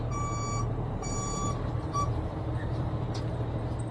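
Heavy truck's reversing alarm beeping twice, about a second apart, with a short third beep near the two-second mark, over the steady low running of the truck's diesel engine as the rig backs up with its lowboy trailer.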